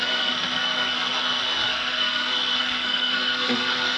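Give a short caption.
Corded electric leaf blower running steadily at full speed through a long tube, a constant motor whine over rushing air.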